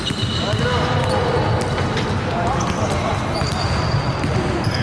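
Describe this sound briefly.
Basketballs bouncing on a hardwood court, many irregular thuds from several balls at once, with players' voices in the background.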